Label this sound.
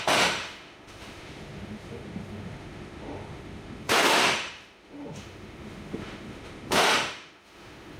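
pistol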